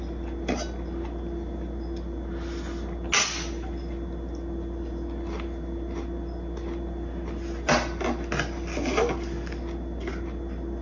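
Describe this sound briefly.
Metal knife and fork clinking and scraping against a plate while cutting a Pop-Tart: a handful of sharp clinks.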